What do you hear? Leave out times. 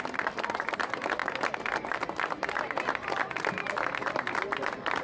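Low crowd murmur.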